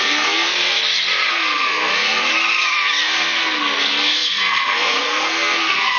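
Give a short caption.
Car doing a burnout.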